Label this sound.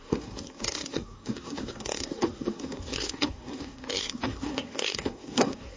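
ratchet wrench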